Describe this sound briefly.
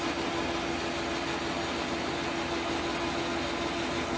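AGRAR-bag grain-bag unloader running steadily, its auger drawing grain out of the silo bag and carrying it up the elevator into a trailer.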